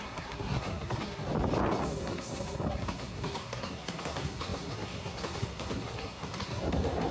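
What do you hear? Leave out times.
Freight train hauled by a JR Freight EF210 electric locomotive passing close by.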